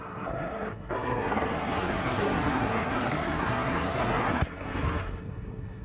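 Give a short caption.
Wind rushing over a phone's microphone during a paraglider flight, loud and gusting, with a few short lulls.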